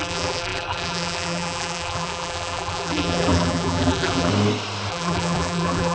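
Random orbital sander with dust extraction running steadily, sanding body filler on a truck hood with 320-grit paper to smooth out 80-grit scratches. The hum wavers slightly about two and a half and four and a half seconds in.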